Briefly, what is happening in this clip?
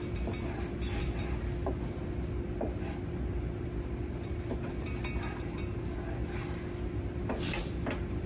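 Knife slicing cooked flank steak on a cutting board, with a few light knocks and clinks.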